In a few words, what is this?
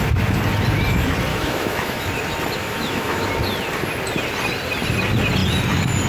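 horse hooves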